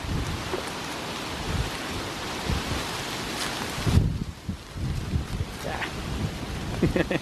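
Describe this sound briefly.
Leaves and twigs rustling as goats pull at a leafy branch held out to them.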